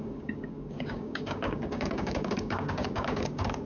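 Typing on a computer keyboard: a quick, uneven run of key clicks starting about a second in.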